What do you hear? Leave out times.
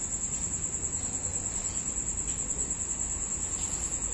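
High-pitched insect trill, steady and unbroken, with a fast pulse.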